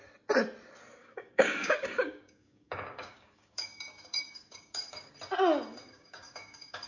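A metal spoon clinking against a glass while stirring a milkshake, in irregular bursts with a brief pause about two and a half seconds in. Short vocal sounds come about one and a half seconds in and again about five and a half seconds in.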